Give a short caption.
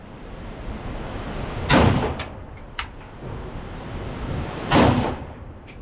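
Arsenal AK-47-pattern rifle firing 7.62x39 rounds in semi-auto.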